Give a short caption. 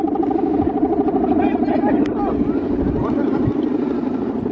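The bamboo bow hummer (guangan) strung across the top of a large Balinese bebean kite, droning steadily in the wind with its pitch wavering slightly.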